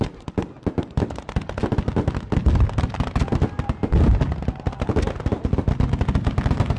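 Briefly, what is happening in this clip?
Ground-level firecrackers going off in a dense, rapid barrage of bangs that merge into a continuous crackle.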